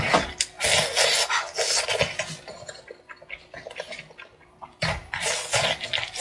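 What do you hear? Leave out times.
Close-miked chewing of sauce-coated fried chicken.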